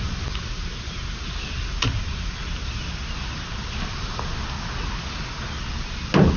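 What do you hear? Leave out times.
Small clicks and light rattles of a hand tool and plastic parts as the air cleaner housing of a Ryobi gas string trimmer is taken apart by hand, over a low steady rumble.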